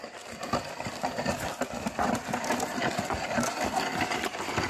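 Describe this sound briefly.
A pair of oxen pulling a wooden plough through dry, stony soil: hooves treading and the ploughshare scraping and crunching through the earth, with many small clicks and crackles.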